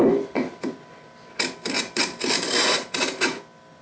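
Marking gauge scratching a line into a wooden board: a series of short, faint scraping strokes as the gauge's cutter is drawn along the faces and edges.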